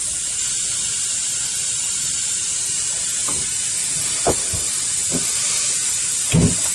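Steady faint hiss with a few light taps and one louder knock a little past six seconds in, from a soldering iron and wire being handled on a workbench.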